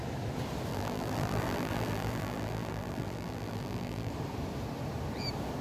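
Atlantic Ocean surf breaking and washing up a sandy beach: a steady rushing noise, with a low rumble of wind on the microphone. A brief high chirp near the end.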